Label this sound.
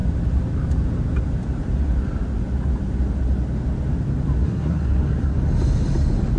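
car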